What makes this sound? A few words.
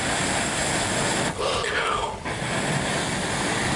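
blowing breath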